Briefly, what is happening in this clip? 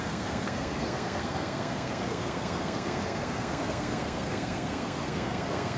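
Steady rush of fast-flowing water from a mountain river or falls, an even roar with no break.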